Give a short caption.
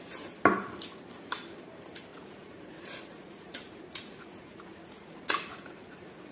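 Close-miked eating sounds of pork eaten by hand: chewing and sharp mouth clicks at irregular intervals.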